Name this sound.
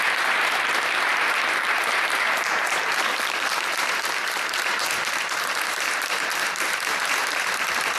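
applause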